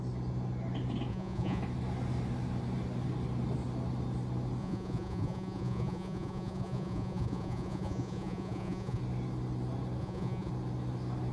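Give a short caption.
Steady low hum inside an Alexander Dennis Enviro400H MMC hybrid double-decker bus from its drivetrain.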